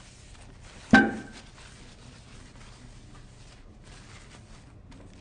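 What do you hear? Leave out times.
Metal parts of a Hardinge cross slide and tools clinking and knocking on a table as they are handled.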